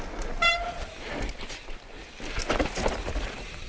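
Mountain bike rolling down a trail: tyres and frame rattling over rough ground with repeated knocks, and wind noise on the microphone. A brief high squeal comes about half a second in.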